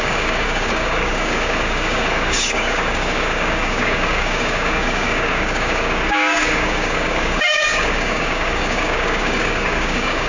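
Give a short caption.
Steady vehicle engine noise with four short horn toots.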